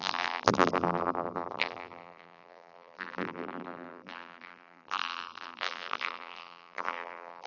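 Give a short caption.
Ice hockey session sounds: pucks striking goalie pads, sticks and boards, and skates scraping the ice.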